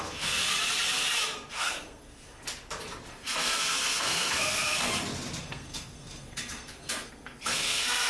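Cordless drill driving screws into the sheet-metal frame of a storage cabinet, in three runs with its pitch rising and falling, the middle run the longest at about two seconds. Short metallic clicks fall between the runs.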